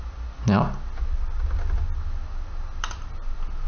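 A few computer keyboard keystrokes and clicks while a short password is typed, with a brief vocal sound that falls in pitch just under a second in.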